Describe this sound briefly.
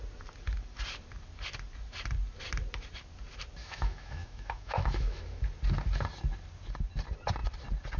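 Thin plastic mold tray being handled and pressed: irregular small clicks and crackles of flexing plastic and a plastic spoon.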